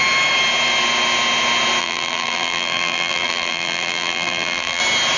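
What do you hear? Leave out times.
Makita rotary polisher running at a steady speed with a high whine, its wool pad buffing sanded clear-coat paint back to a shine.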